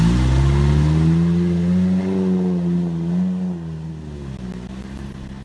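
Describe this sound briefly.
UAZ off-road vehicle's engine revving hard as it ploughs through a muddy water hole.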